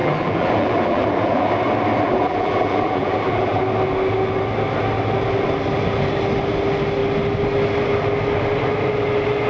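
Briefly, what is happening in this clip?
London Underground D Stock train accelerating, heard inside the carriage: the traction motors whine with several tones slowly rising in pitch as speed builds, over the steady rumble of wheels on rails.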